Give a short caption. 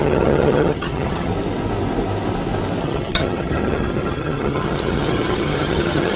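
Sel roti dough frying in a pan of hot oil.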